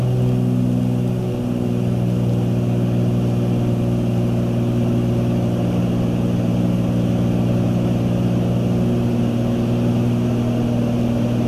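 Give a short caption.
Cabin drone of a Cessna 310Q in flight, its two piston engines and propellers running steadily at cruise power. A faint higher tone drifts slowly up and down over the low hum.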